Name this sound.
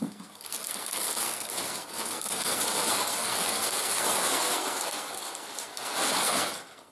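plastic bag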